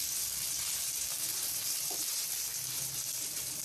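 Potato and sabudana (tapioca pearl) cutlets shallow-frying in oil in a nonstick pan: a steady sizzle with fine crackling.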